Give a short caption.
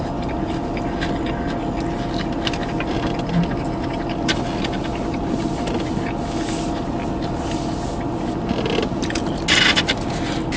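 Steady hum inside a car cabin with a faint steady tone, broken by a few short scrapes and rustles.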